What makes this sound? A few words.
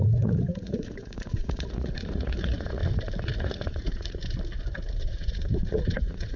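water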